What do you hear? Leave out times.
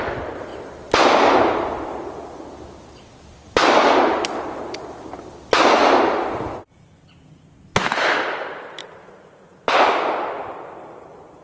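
Webley Mk VI revolver, its cylinder shaved for .45 ACP, firing .45 Auto Rim handloads of 7.0 grains of Blue Dot under 255-grain lead semi-wadcutters.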